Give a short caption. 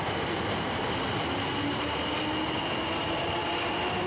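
Subway train running along the platform.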